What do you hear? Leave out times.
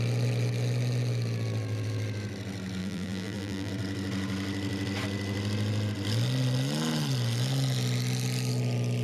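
Vintage racing car engines running.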